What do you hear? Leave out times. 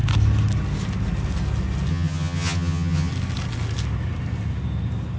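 Plastic bubble-wrap packaging being torn open and handled, crinkling and crackling.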